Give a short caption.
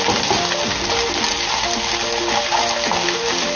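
Beaten eggs sizzling in a nonstick frying pan as a silicone spatula stirs and breaks them into scrambled pieces, with a steady hiss and occasional sharp taps and scrapes of the spatula on the pan.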